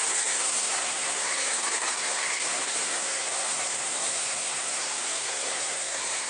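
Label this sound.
waterfall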